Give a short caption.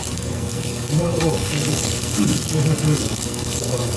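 Garlic slices sizzling in oil on a steel teppanyaki griddle, with the clicks and scrapes of a metal spatula and carving fork moving them across the plate.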